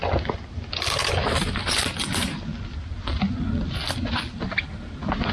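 Dry bark being pried and torn off a dead conifer trunk by gloved hands: irregular cracking and splintering snaps with rustling between them, the sharpest cracks about one to two and a half seconds in, then fainter crackles.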